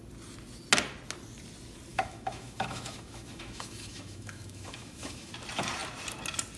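An embroidery hoop being swapped onto the carriage of a Baby Lock embroidery machine: several sharp clicks and knocks, the sharpest about half a second in, with rubbing and handling noise between them.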